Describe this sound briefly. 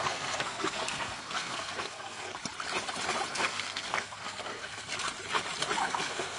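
German Shepherd splashing in a plastic kiddie pool, pawing and snapping at the water in a quick run of splashes, with a garden hose running into the pool.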